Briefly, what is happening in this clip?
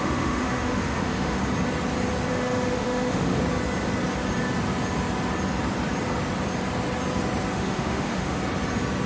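TCM belt-fed automatic horizontal hydraulic baler running: a steady mechanical drone with a few held humming tones.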